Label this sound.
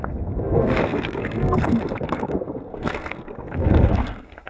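water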